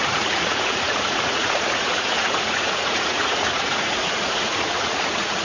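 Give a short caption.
Shallow stream water rushing and splashing over small rock cascades of a terraced waterfall: a steady, continuous rush of water.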